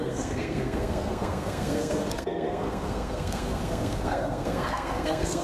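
Indistinct chatter of several voices over a steady low rumble.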